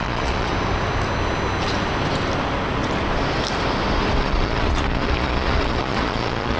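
Outdoor railway station ambience: a steady low rumble of distant trains and traffic, with a few faint clicks, swelling louder briefly about four and a half seconds in.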